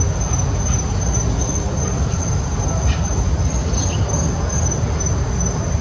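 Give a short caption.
Insects droning with one steady high-pitched tone, over a low background rumble.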